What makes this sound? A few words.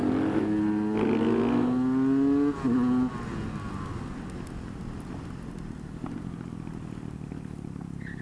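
motorcycle engine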